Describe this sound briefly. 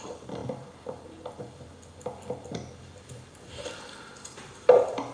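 Handling noise: scattered small knocks and clicks as a table microphone on its stand is moved and papers are handled.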